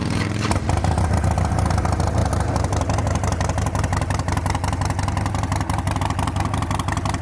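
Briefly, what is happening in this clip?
2012 Harley-Davidson Sportster 1200 Custom's air-cooled 1200 cc V-twin idling steadily through upgraded mufflers.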